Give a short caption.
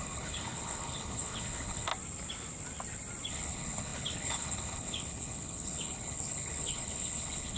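Steady high-pitched insect drone.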